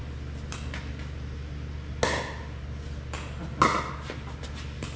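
Pickleball being hit with paddles during a rally: two loud, sharp pocks of the hollow plastic ball off the paddles, about a second and a half apart, with fainter taps around them. A steady low hum runs underneath.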